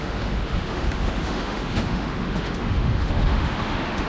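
Wind blowing across the camera's microphone: a steady low rumbling noise that swells slightly now and then.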